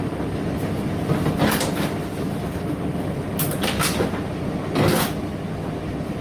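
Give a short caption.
Indesit IDC8T3 condenser tumble dryer running mid-cycle: a steady motor-and-drum hum, with about half a dozen irregular knocks from the load tumbling in the drum.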